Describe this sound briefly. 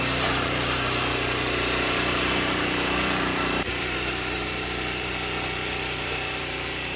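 Small engine of a Craftsman Tracdrive track-drive snowblower running steadily.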